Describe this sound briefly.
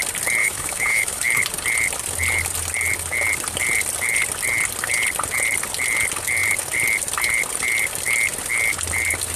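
Mole cricket calling.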